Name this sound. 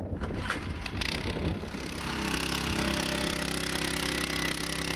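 cultivator engine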